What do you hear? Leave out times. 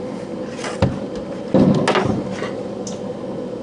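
Aerial firework shells bursting.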